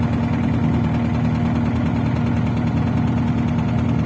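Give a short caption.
Hanta F1740C mini asphalt finisher's diesel engine running at a steady speed, heard close up from the operator's platform: an even, unchanging engine hum.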